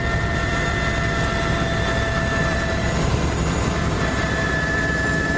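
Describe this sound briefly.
Eurocopter AS350 B3 helicopter in cruise, heard from inside the cabin: a loud, steady rotor and turbine noise with a whine of several tones that drift slightly in pitch.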